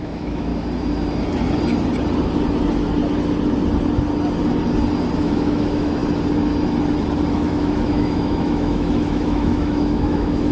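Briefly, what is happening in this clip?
Steady turbine hum and whine from the C-130J Super Hercules standing on the apron, a constant low tone over a rushing rumble.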